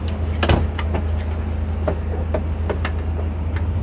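A few sharp clicks and knocks from a small cabinet door and its latch being handled, over a steady low hum.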